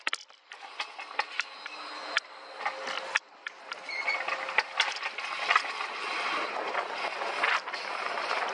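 Alpine coaster sled rolling on its steel tube track, wheels rumbling and clattering with scattered sharp clicks, getting steadily louder.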